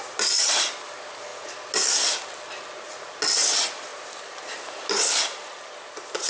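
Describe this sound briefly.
Wire balloon whisk folding meringue into cake batter in a stainless steel bowl.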